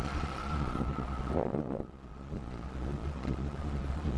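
Wind buffeting the microphone of a camera on a moving bicycle, a dense low rumble with city street traffic under it. A thin steady whine runs underneath and fades out about one and a half seconds in, when the rumble briefly drops.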